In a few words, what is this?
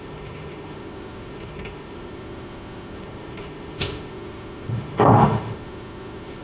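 scissors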